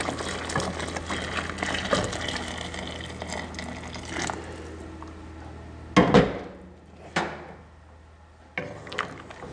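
Chicken broth poured into a pot of tomato-sauced pasta shells: a steady splashing pour for about five seconds that then tails off. About six seconds in comes a loud knock, and near the end a wooden spoon stirs and scrapes in the pot.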